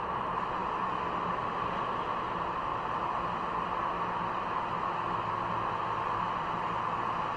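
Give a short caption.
Steady rushing noise of riding through a road tunnel, picked up by a small action camera: wind and road noise.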